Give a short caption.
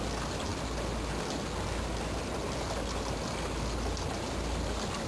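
Water rushing and churning along the hull of a motor launch as it breaks through thin lake ice, with scattered light clicks of ice shards and a steady low rumble underneath.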